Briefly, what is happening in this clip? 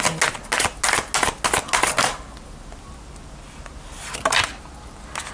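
Tarot deck shuffled by hand in three bursts of rapid flicking card clicks, with quiet pauses between them.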